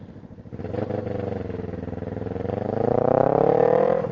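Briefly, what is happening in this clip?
Kawasaki Ninja 250R parallel-twin engine idling steadily while the bike is stopped.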